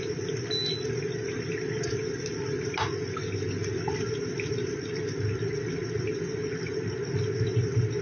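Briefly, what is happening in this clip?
Besan-battered brinjal pakoras sizzling steadily in hot oil in a kadhai, fried golden and ready to come out. A metal slotted spoon knocks and scrapes against the pan a few times.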